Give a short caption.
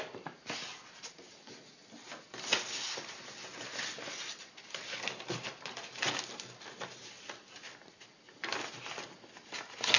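Kraft paper rustling and crinkling as it is folded and pressed by hand around paperboard, in uneven bursts with a few sharp clicks.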